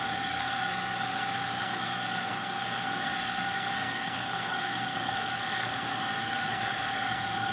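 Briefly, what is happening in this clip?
Laser cutting machine running while it cuts a sheet.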